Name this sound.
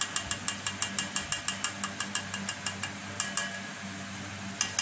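metal bowl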